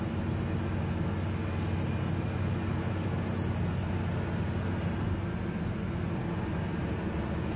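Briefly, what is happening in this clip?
Heavy diesel machinery running steadily.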